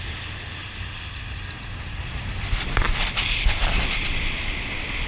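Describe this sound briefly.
Speedboat running at speed: a steady low engine and wind rumble with water rushing along the hull.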